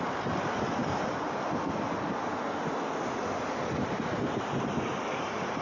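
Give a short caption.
McDonnell Douglas MD-83's two tail-mounted Pratt & Whitney JT8D turbofans running at taxi power as the jet taxis, heard as a steady rushing noise with a ragged low rumble.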